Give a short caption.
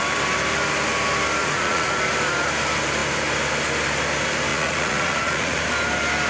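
Maxxi Bimo 102 combine harvester's diesel engine running loud and steady under load as the machine climbs ramps onto a truck bed, with a faint wavering whine over the engine noise.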